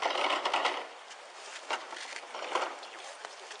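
Rustling and handling noise of paper on a clipboard, picked up close to a body-worn camera's microphone. It is loudest in the first second, then fainter, with a few brief scratches.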